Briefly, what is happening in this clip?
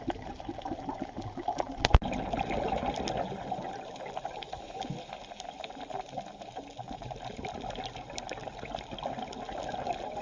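Underwater ambience heard through a camera's waterproof housing on a scuba dive: a steady muffled water rush.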